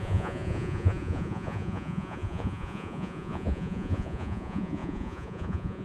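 Wind rumbling on the microphone, with water sloshing and splashing as someone wades slowly through shallow floodwater on a street.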